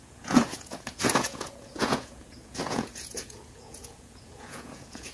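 Footsteps crunching on dry ground, about five steps roughly 0.7 seconds apart, growing fainter as the walker moves away.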